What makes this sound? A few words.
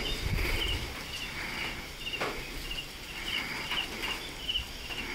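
insects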